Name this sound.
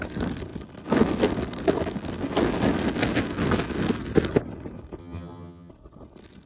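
wind noise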